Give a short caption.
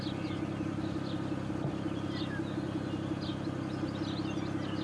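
Birds chirping over the steady low hum of a car engine idling.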